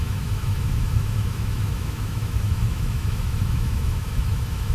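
Steady low rumble of ambient noise.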